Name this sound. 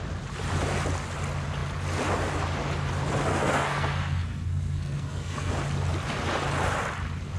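waves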